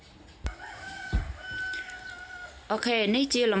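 A faint, drawn-out call held on one pitch for about a second and a half in the background, after a click and a low thump. A voice then starts talking near the end.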